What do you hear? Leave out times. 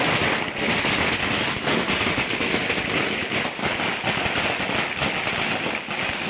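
Ground fountain firework ('flower pot') spraying sparks: a loud, steady hiss thick with crackles.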